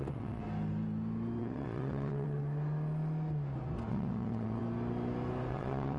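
Ferrari engine pulling under acceleration, heard from inside the cabin. Its pitch climbs steadily, drops at an upshift about three and a half seconds in, then climbs again.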